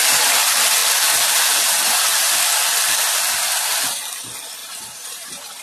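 Hot oil with cumin and mustard seeds sizzling in a kadhai as a wet onion-tomato-cashew paste is poured in from a mixer jar; a loud, even hiss that drops off sharply about four seconds in and goes on quieter.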